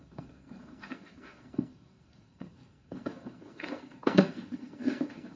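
A cat pawing and scratching at a cardboard box, with scattered rustles and scrapes that grow busier partway through and a sharp knock against the cardboard about four and a half seconds in.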